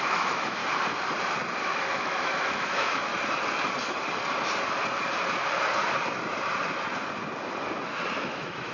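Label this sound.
diesel locomotive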